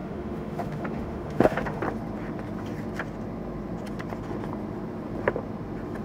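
Paper handling: a board-game rulebook's pages being turned, a scatter of soft rustles and taps with the loudest about one and a half seconds in and another near the end, over a faint steady room hum.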